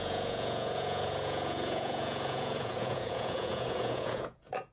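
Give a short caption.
Ryobi cordless drill spinning a spade bit that bores into a wooden board.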